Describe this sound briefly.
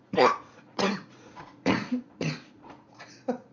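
A man's short breathy vocal bursts close on a studio microphone.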